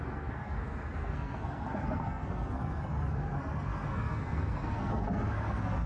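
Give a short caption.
A car passes close by.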